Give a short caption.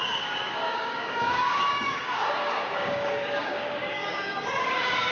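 Indoor volleyball play in a reverberant gymnasium: the ball struck and landing on the hardwood court, players and spectators shouting, with several short high-pitched tones.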